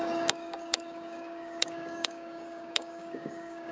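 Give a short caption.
Hand-squeezed staple gun firing staples through grill cloth into a wooden speaker baffle.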